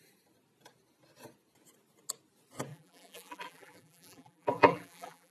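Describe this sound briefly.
Electric drill mounted in a homemade drill stand boring into plywood.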